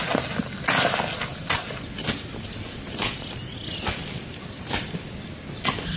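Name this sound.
striking tool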